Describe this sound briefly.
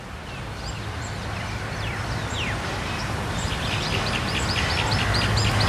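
Trackside outdoor sound fading in from silence: birds chirping over a steady background hiss and low rumble.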